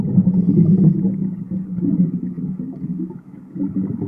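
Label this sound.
scuba bubbles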